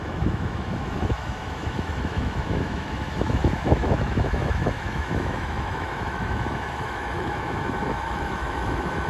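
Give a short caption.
Farm tractor running as it hauls a twin-axle silage trailer past, a steady engine rumble with a faint whine above it and a few knocks.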